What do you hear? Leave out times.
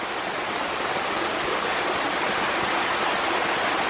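Stream cascading over a rocky bed and a small waterfall.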